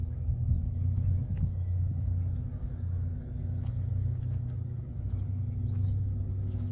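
Outdoor ambience: a steady low mechanical hum, with small birds chirping now and then.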